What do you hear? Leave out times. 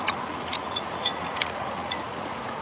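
Outdoor patio ambience: a steady low background noise with scattered light clicks and ticks, a few of them ringing briefly.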